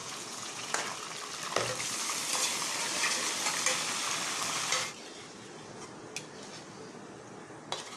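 Yogurt-marinated minced meat going into hot ghee and fried onions in a wok, sizzling loudly for about four seconds, then dropping suddenly to a quieter sizzle while it is stirred. A few sharp clinks of the metal spoon and bowl against the pan.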